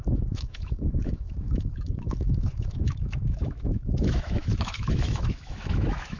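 Wind buffeting the microphone over the knocks and rubs of a fishing handline being hauled in hand over hand against the side of a small outrigger boat. About four seconds in, a louder splashy rush as the hooked fish comes up out of the water.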